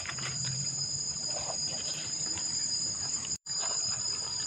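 Steady, high-pitched chorus of forest insects holding two constant tones, with faint rustling of dry leaves as mushrooms are picked from the leaf litter. The whole sound cuts out for an instant a little past halfway.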